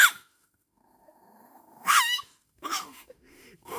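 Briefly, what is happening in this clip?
Chihuahua growling and giving short, high-pitched barks in about half a dozen bursts.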